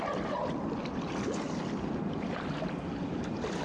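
Water splashing and lapping around a sit-on kayak as it is paddled, with wind on the microphone and a few faint clicks.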